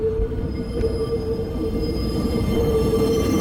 der Bernina fährt fast durch die Osteria
Poschiavo, Switzerland, 19 July 2011, 15:25